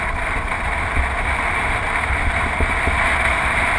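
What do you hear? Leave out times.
Steady rush of riding noise from a road bike: wind buffeting a handlebar-mounted action camera over the hum of tyres on pavement, with a few faint knocks from bumps in the path.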